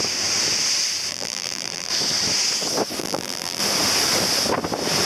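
Wind buffeting the microphone over the rush of water along a fast-running boat's hull and wake, with sharper gusts about three seconds in and near the end.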